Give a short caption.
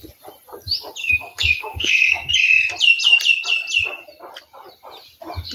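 Birds chirping and chickens clucking.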